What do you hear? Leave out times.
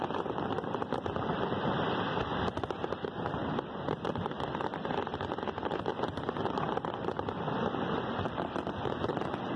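A fireworks display at full barrage: many aerial shells bursting in rapid, overlapping bangs with no pause.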